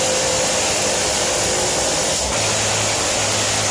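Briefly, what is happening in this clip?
Pneumatic air hammer (air chisel) running continuously, its bit chiselling into the rusted rocker panel and underbody metal of a 2004 Mazda 3. It is loud and steady.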